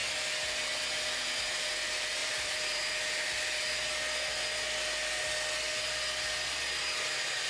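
5-in-1 hot air styler, a copy of the Dyson Airwrap, running with its fan blowing steadily: a rush of air with a steady whine over it.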